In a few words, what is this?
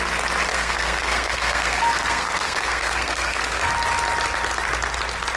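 audience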